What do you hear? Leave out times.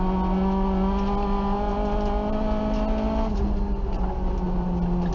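Nissan Micra rally car at full throttle, heard from inside the cabin.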